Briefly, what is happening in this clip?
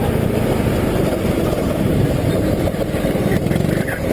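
Go-kart engine heard close up from on board, revving up along the straights and dropping off for the corners several times over.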